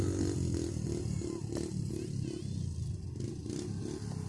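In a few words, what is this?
car engine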